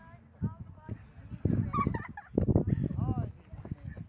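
Several short shouted calls from people on and around a grass football pitch, high and drawn out, over a low rumble.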